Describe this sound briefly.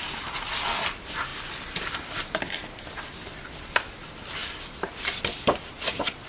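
Paper notebook inserts handled and slid under the elastic bands of a traveler's notebook cover: soft rustling and rubbing of paper, with scattered light taps and clicks.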